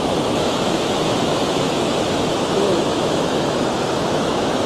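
Water pouring over a dam spillway: a loud, steady rushing that does not change.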